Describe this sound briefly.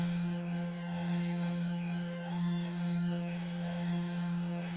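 A motorized spindle machine runs with a steady, even hum. Short scraping rubs come and go on top of it as leather card-holder pieces are pressed against the spinning spindle, one after another.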